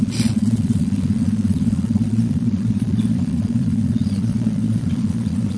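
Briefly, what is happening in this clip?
A small engine running steadily with a low, even drone, and three faint sharp clicks over it.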